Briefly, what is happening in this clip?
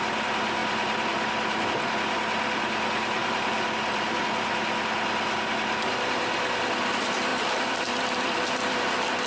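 Tractor-driven hydraulic log splitter running with a steady engine and pump hum.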